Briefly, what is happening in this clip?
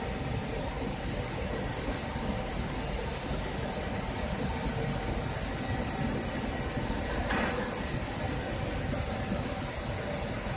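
UV curing machine on a wood-coating line running steadily, its top-mounted fan motors and roller conveyor making a continuous mechanical noise with a steady hum.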